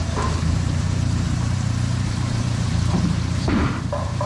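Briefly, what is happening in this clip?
A vehicle engine idling with a steady low hum.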